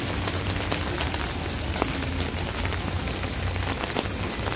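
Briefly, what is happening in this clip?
Steady hiss of background noise with a low hum underneath and scattered faint ticks.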